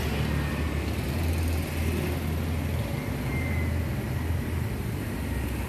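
Steady low rumble of running motor vehicles in street traffic, under a general outdoor noise.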